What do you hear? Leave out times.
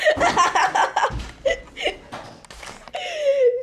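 A boy laughing hard in a run of bursts.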